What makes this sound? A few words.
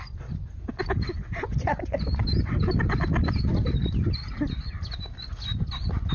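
dog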